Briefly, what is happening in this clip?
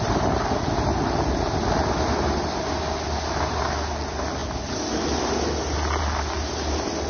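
Wind buffeting the microphone while skiing downhill, mixed with skis scraping over packed snow.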